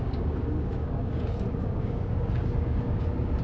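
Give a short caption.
A vehicle engine running steadily as a low rumble.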